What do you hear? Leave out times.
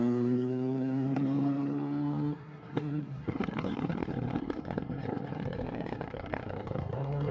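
Rally cars at full throttle. A Mitsubishi Lancer Evolution's turbocharged four-cylinder revs up steadily as it accelerates out of a corner.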